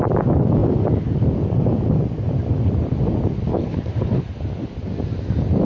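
Wind buffeting the microphone, an uneven low rumble, with a few brief sharper sounds over it.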